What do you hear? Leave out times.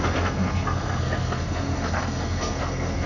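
Radio-controlled model construction machines running: a steady low motor and hydraulic-pump hum with a fast, even rattle as a hydraulic RC JCB excavator works its arm beside an RC Cat bulldozer.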